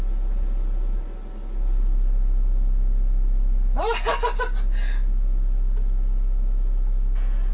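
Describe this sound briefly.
A 12-inch Diamond Audio subwoofer playing a deep, steady sine-wave bass tone, driven by a fire-damaged, self-oscillating class-D car amplifier that is producing audio again.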